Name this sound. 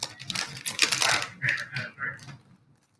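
card pack wrapper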